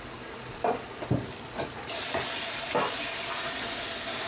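A few light knocks, then a kitchen tap running a steady hiss of water for about two and a half seconds, likely filling a glass, before it is shut off suddenly.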